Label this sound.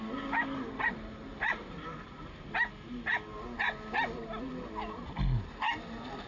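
dog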